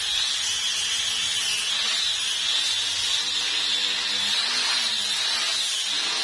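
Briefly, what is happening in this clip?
Electric sander with a round sanding pad running steadily against a wooden plank, giving a continuous high whine that wavers slightly in pitch. It is sanding down patches of dried homemade wood filler.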